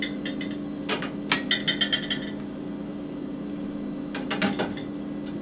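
Plates clinking against each other and the wire dishwasher rack as they are handled, with a quick run of ringing clinks about one and a half seconds in and a few more near the end, over a steady low hum.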